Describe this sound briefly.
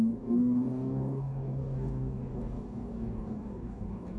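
Ferrari 458 Italia's 4.5-litre V8 heard from inside the cabin: the engine note climbs under full throttle.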